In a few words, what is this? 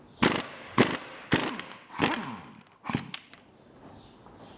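impact wrench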